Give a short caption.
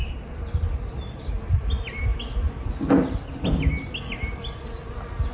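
Honeybee buzzing as a steady hum while foraging at lemon blossoms, with small birds chirping and trilling in short repeated phrases throughout.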